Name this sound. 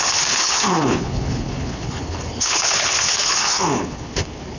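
impact wrench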